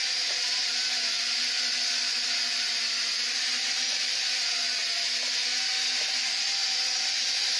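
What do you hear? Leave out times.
Small toy quadcopter drone in flight: its four little electric motors and propellers buzzing steadily with a high whine. The whine shifts slightly in pitch a few times as the drone is steered.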